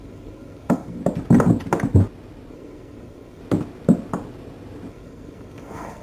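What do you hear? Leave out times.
A cat's paws knocking and thumping on hollow wooden stair treads as it jumps and bats at a dangling toy mouse. There are three clusters of knocks.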